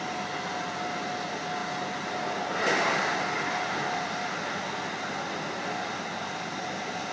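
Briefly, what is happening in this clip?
Running noise of a JR Hokkaido 711 series electric train on the move, heard from the driver's cab: a steady rumble and hiss of wheels on rail, with a faint tone that rises a little in pitch.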